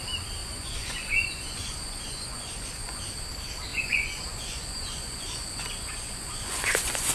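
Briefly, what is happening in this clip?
Steady high-pitched drone of insects in riverside vegetation, with short chirps now and then and a few faint clicks or rustles.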